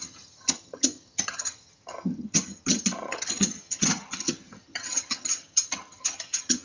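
Rapid, irregular small clicks and clacks, some in quick runs.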